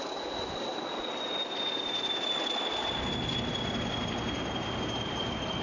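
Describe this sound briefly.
Diesel-hauled passenger train running close by, its steady rumble carrying a high whistle that slowly falls in pitch, holds.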